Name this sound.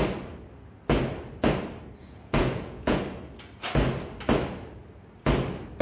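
dough slapping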